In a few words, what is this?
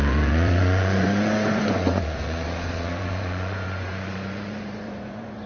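level crossing alarm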